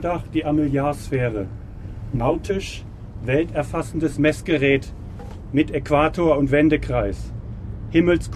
Echos unter der Weltkuppel 08 Über der Stadt MajiMaji